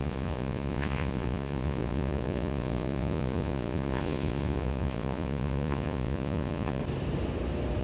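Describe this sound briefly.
Bakery pan conveyor and production-line machinery running: a steady industrial din with a low hum, broken by a few brief clanks and short hissing bursts.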